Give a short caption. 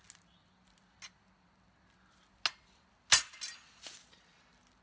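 Hammer blows on a handled cold cut (blacksmith's cold chisel) driving it through cold eighth-inch steel flat bar: about fifteen sharp metallic strikes at uneven intervals, some ringing briefly.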